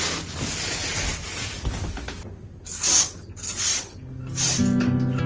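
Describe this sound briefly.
Plastic glove and bag rustling against a stainless-steel sink, with a couple of light clicks as the drain basket and cover are handled.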